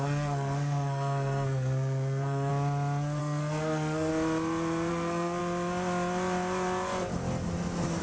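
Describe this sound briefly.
Ice-racing car's engine heard from inside the cabin, pulling hard at steady high revs with its pitch slowly climbing.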